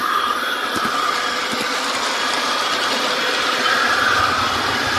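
HO-scale model train running along the track, a steady rolling whir with a wavering mid-pitched hum.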